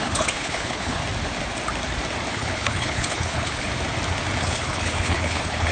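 Steady rain falling on a lake, an even hiss with scattered small ticks of drops, over a constant low rumble.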